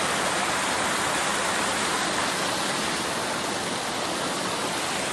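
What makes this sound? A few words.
stream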